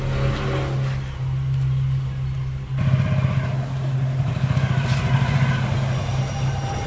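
Motorcycle engine running steadily at idle, with a fuller, more throbbing sound from about two and a half seconds in.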